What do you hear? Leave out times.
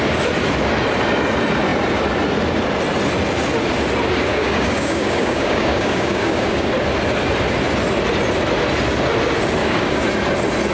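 Freight train of covered hopper cars rolling past close by: a steady loud rumble of steel wheels on rail.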